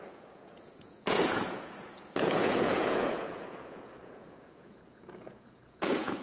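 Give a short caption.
A Sunwing 'Packin Heat' 500-gram, 13-shot fireworks cake firing its shots in sequence.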